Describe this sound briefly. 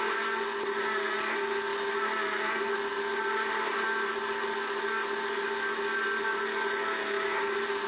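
Electric jigsaw cutting wood.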